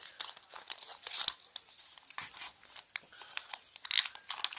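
Chocolate-bar wrapper crinkling and crackling irregularly as it is handled, loudest about one and a half seconds in and again near the end.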